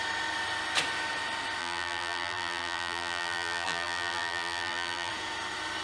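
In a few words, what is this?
milling machine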